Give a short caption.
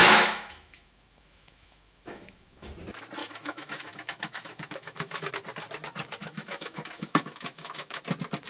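A single loud sharp bang.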